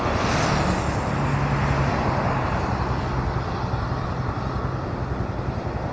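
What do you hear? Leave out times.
Small Honda motorcycle's engine running at low speed, with road traffic passing close by and swelling louder a few times as vehicles go past.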